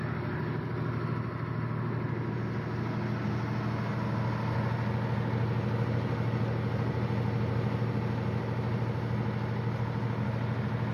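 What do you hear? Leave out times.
Cummins-powered 200 kVA diesel generator set running at a steady speed: a loud, constant low drone that holds one pitch throughout.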